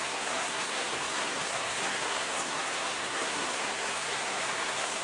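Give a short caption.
Mountain stream rushing over boulders and small rapids, a steady, even sound of running water.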